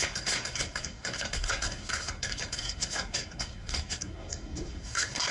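Tarot cards being shuffled and handled: a quick run of soft snapping clicks that thins out past the middle and picks up again near the end.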